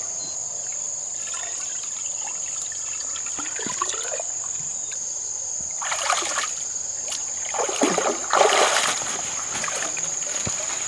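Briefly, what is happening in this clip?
Water splashing and trickling in short bursts.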